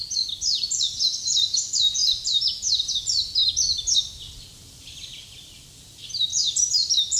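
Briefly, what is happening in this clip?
Songbirds twittering.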